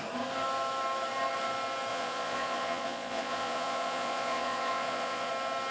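Brother TC-S2Dn-O CNC spindle driving a three-flute carbide endmill through 6061 aluminum under flood coolant: a steady cutting whine of several high tones over the hiss of coolant spray, dipping briefly about three seconds in.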